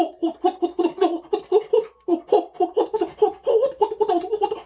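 A man's voice chanting 'ho' over and over in a fast, laugh-like string, about five syllables a second.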